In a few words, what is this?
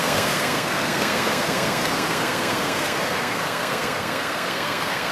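surf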